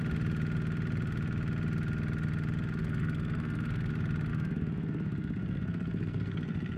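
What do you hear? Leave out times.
Single-cylinder diesel engine of a two-wheel walking tractor running steadily under load, hauling a sack-laden trailer through deep mud.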